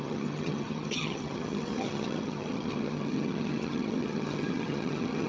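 Steady rumble and rattle of passenger train wheels running on rails as a train of red LHB coaches runs alongside, heard from the open door of a moving train. A brief high screech comes about a second in.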